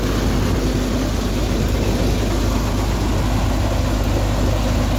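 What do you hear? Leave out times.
Punni combine harvester's diesel engine running steadily under load while the machine cuts standing wheat.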